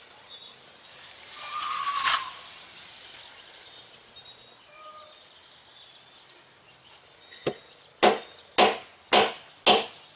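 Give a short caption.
Wooden mallet knocking on the top of a forked wooden stake, driving it into the ground.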